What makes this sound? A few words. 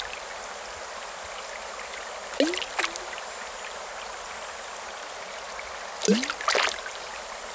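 water plop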